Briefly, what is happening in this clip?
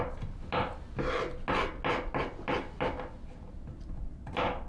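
Kitchen knife chopping walnuts on a wooden cutting board.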